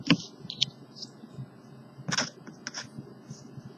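Small plastic clicks and taps as fingers handle a LEGO minifigure and a small printed tile piece, with a sharp click about a third of a second in and a few more a little over two seconds in.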